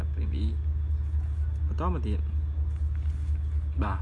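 Steady low rumble with two short snatches of a voice, about half a second in and about two seconds in.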